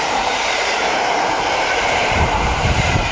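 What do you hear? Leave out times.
PKP Intercity passenger train hauled by an electric locomotive passing close at speed.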